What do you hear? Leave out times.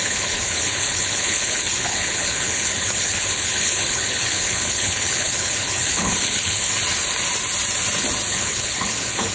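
Diced onions, bell pepper and garlic sizzling in hot bacon fat in a stainless steel pot on high heat.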